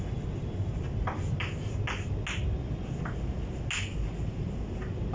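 Chalk tapping on a chalkboard while formulas are written: a series of short, sharp clicks at irregular intervals, about eight of them, the loudest about four seconds in.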